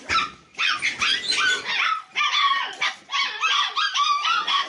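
Puppies yelping and whimpering, a steady run of short high-pitched cries, two or three a second.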